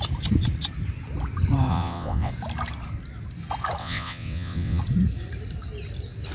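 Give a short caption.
Hands splashing and sloshing in shallow pond water, with irregular small splashes and trickling as water runs off.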